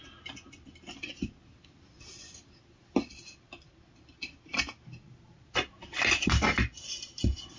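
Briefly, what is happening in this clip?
3D-printed plastic terrain tiles being handled and fitted together: scattered light clicks and knocks of plastic on plastic.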